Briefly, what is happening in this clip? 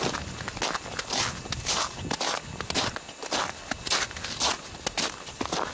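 Footsteps of a group of people walking on snow-covered ground.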